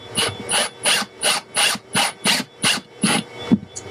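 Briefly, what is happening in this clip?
Cordless drill/driver driving screws into plywood to mount a patch panel bracket.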